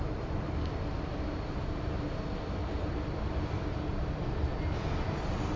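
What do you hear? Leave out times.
MTR M-train electric multiple unit heard from on board as it pulls out of an underground station: a steady rumble of wheels on rail with a low motor hum.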